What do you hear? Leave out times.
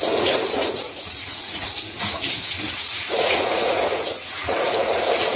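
Shower spray running and splashing on hair and body, a steady hiss with uneven splashes.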